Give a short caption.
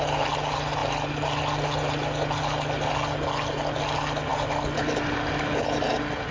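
Immersion (stick) blender running steadily in a saucepan of beurre blanc: a constant motor hum over the churning of the sauce as cubes of butter are blended in to emulsify it.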